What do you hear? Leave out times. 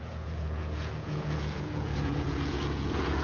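Propeller airplane flying past.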